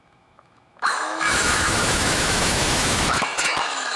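Ryobi cordless circular saw starting about a second in and cutting through a scrap 2x4 for about two seconds, then cutting off and winding down. A quick trim cut to square the board's end.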